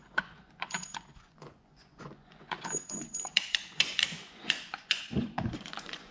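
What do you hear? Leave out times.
Handling noise.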